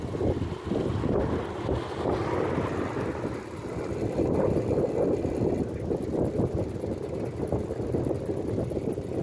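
Wind buffeting the microphone of a phone carried on a moving bicycle, with the uneven rumble of bicycle and trailer wheels rolling on asphalt.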